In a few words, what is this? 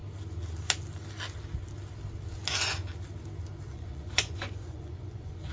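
knife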